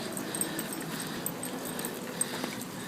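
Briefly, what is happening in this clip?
A chihuahua whimpering faintly.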